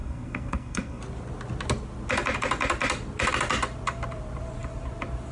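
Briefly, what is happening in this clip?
Keys, space bar included, being typed on a partly assembled GK64X mechanical keyboard fitted with lubed Gateron Milky Yellow switches; the space bar is super clacky.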